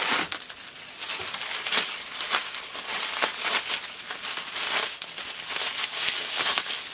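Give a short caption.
Plastic bubble wrap crinkling and crackling in irregular bursts as it is rummaged through, gripped and pulled open by hand to unwrap a toy figure.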